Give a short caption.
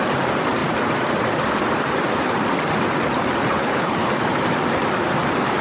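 Steady rush of a stream flowing over rocks.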